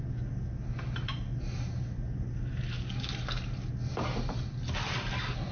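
Hand-held lemon squeezer pressing lemon halves: several short wet squishes of juice being squeezed out, with a sharp click about three and a half seconds in. A steady low hum runs underneath.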